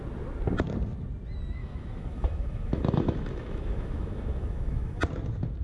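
Fireworks display: aerial shells bursting in a string of sharp bangs every second or two, a couple of them with a quick run of crackles, over a steady low rumble.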